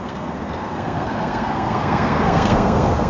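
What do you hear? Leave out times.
A car passes on the road alongside.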